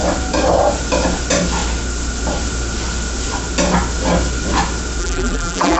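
Calabresa sausage and bacon frying in a pan with a faint sizzle, while a utensil stirs them, scraping and knocking against the pan every half second or so. A louder burst of scraping and knocking comes near the end.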